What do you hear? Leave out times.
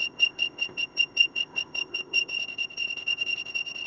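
Aftermarket backup parking sensor's display unit chirping as the van reverses toward a wall.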